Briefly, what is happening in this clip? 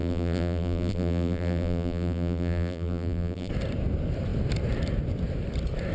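Wind rushing over the microphone of a cyclocross racer's on-bike camera while riding, with the tyres rolling over grass and dirt. Many light clicks and rattles come from the bike.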